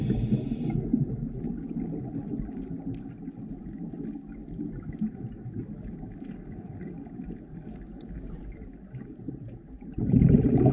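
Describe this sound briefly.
Scuba diver's regulator breathing underwater.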